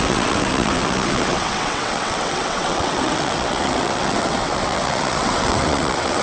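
Heavy sea surf surging and breaking into a narrow rocky inlet below a cliff, a steady churning rush of white water. It cuts out for a moment near the end.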